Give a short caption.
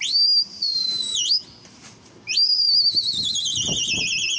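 A person's shrill whistles, given in a series of calls with pauses between: some held on one steady pitch, two long ones warbling rapidly up and down. This is whistling to a flock of racing pigeons flying overhead.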